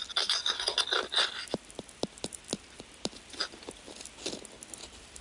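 Close-miked bristles of a paintbrush rubbed and flicked with the fingers, a dense crisp crackle for about two seconds. It then thins to scattered sharp ticks, a few a second.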